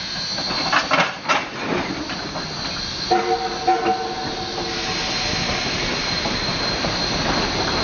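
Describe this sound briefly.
A log train pulled by geared steam locomotives rolls past close by, with a steady clatter of the log cars' wheels on the rails.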